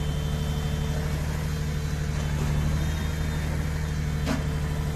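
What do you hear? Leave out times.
Shotcrete spraying rig running steadily as it sprays concrete onto a rock slope: a deep, even engine drone with a hiss over it.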